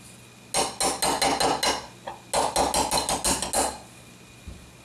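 Small hammer tapping a pin punch, driving the extractor pin out the bottom of a Norinco 213 pistol slide. Two quick runs of light, sharp strikes, seven or eight each at about five or six a second, with a single tap between them.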